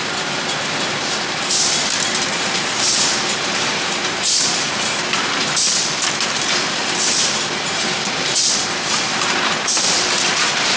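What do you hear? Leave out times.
Bakery conveyor machinery running steadily as baking tins of dough are carried along into the prover.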